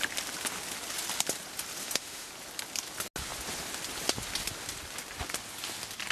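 Several people on foot pushing through dense, dry brush: a steady crackle and rustle of leaves and branches, with many sharp snaps of twigs underfoot and against their gear. It breaks off for an instant about halfway through.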